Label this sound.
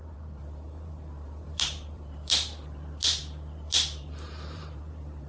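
crack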